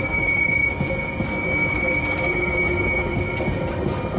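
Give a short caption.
Freight train wagons rolling past at low speed with a steady rumble and scattered wheel clacks. Steady high-pitched tones, the wheels squealing on the rails, run over the top throughout.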